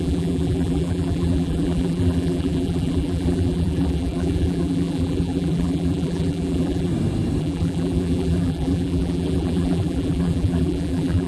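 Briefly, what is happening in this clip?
Steady cabin noise of an Airbus A320 in flight: a constant low rumble of jet engines and airflow, heard from a window seat.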